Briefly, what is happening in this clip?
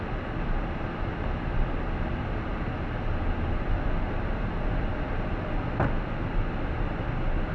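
A car driving, with a steady rumble of road and engine noise heard from inside the cabin.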